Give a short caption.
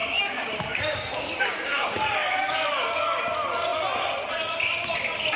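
Basketballs bouncing on a hardwood gym floor during a full-court scrimmage. Constant overlapping voices from players and onlookers echo through the large gym.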